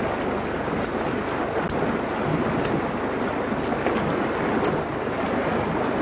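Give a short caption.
Shallow, fast river rushing steadily over stones. A few short, light clicks sound at scattered moments in the first two-thirds.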